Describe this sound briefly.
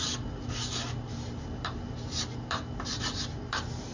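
Chalk writing on a chalkboard: a run of short scratchy strokes as the letters are drawn, with sharp taps where the chalk meets the board, over a faint steady hum.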